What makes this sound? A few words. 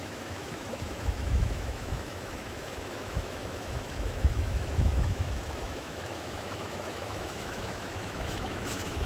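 stream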